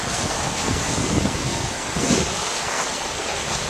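Steady wind noise on the microphone, an even rushing hiss with no distinct events.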